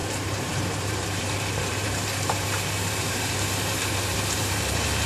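Minced pork simmering in a little water in a stainless steel saucepan: a steady low hum and hiss, with one light click about halfway through.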